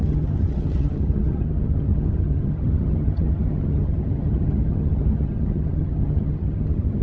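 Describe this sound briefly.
Steady low road rumble of a car driving, engine and tyre noise without a break.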